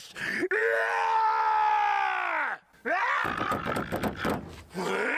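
A man's long, drawn-out Hulk-style groaning yells, two of them, each rising and then falling in pitch. Then about a second and a half of rattling knocks, and another yell begins near the end.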